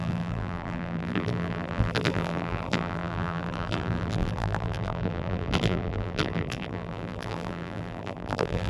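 Scattered clicks, knocks and rattles of an e-bike being wheeled out through a door and a metal turnstile gate, over a steady low outdoor background noise.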